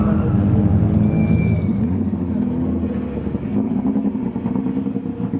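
Competition car engine running hard on a slalom course, its pitch shifting with the throttle; it fades somewhat past the middle, then picks up again near the end.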